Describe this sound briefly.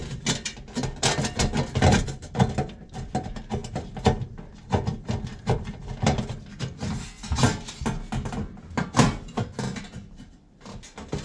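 Sheet-metal oven fan cover being handled and fitted back against the back wall of a fan oven.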